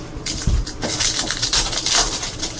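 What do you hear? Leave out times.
A foil trading-card pack being torn open.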